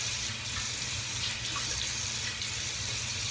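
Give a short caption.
Water running steadily from a bathroom tap into a sink as a face is rinsed off after a shave.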